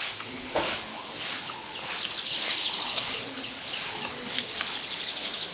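Outdoor ambience of birds and insects calling. A single sharp click comes just under a second in, and about two seconds in a rapid high-pitched trill of chirps runs for a second and a half.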